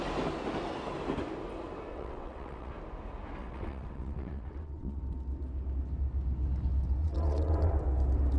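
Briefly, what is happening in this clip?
A North Carolina diesel passenger train rolling past close by, its locomotive and coaches rumbling and clattering over the rails.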